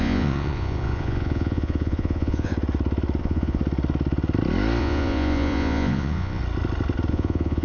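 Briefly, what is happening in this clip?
Honda CRF250R's 250 cc single-cylinder four-stroke engine under way on a trail ride.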